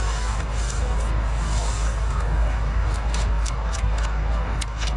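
Wind buffeting the microphone: a loud, steady low rumble with rushing noise over it. In the second half come a run of light clicks and taps.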